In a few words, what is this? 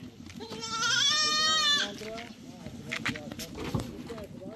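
goat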